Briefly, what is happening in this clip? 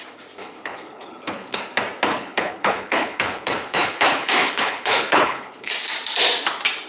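Fine-toothed hand saw trimming a wooden patch flush on a curved wooden chair frame, in bursts of quick back-and-forth strokes.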